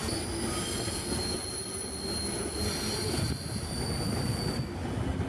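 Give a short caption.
Passenger train coaches rolling past on the rails with a steady rumble of wheels over track. Over it comes high wheel squeal on the curve.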